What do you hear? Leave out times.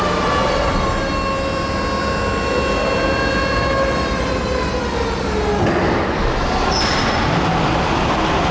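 Jungheinrich EFG 540k electric forklift's hydraulic pump motor whining steadily as the mast raises the forks, its pitch shifting a few times.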